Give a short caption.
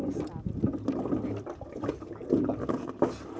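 Water slapping against the hull of a small plywood Oz Goose sailing skiff under way.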